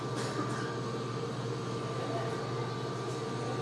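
Excavator's diesel engine running steadily, with a faint steady high tone above it, while the grab attachment is eased slowly into position.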